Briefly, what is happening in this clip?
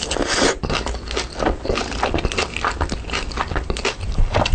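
Close-miked crunching and chewing of Korean fried chicken with shredded green onions (pa-dak): a steady run of crisp, irregular bites and chews.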